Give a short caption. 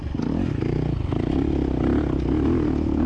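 2024 KTM EXC-F 350's single-cylinder four-stroke engine running hard, its pitch rising and falling as the throttle is opened and closed.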